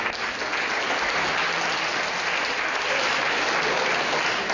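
A large lecture-hall audience applauding: a steady round of many people clapping that tails off near the end.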